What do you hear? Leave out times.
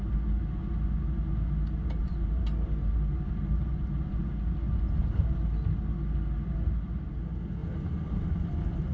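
Cabin noise of a Boeing 777-300 taxiing after landing, heard from a window seat.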